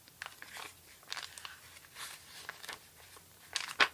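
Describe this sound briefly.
Crisp, waxy-feeling pages of an old Peanuts paperback being turned by hand: dry crackling rustles with a few sharper snaps of paper.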